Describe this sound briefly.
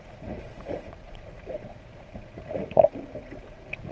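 Underwater noise picked up by a camera beneath the surface: a steady hum with frequent short, irregular knocks and pops.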